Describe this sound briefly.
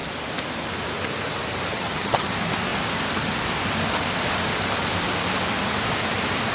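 Waterfall's falling water rushing steadily as a dense hiss.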